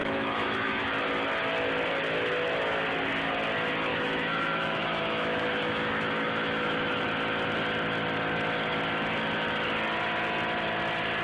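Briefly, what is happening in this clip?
Air compressor running steadily under load, its motor hum wavering slightly in pitch, together with the continuous hiss of a paint spray gun spraying polyurethane (PU) paint.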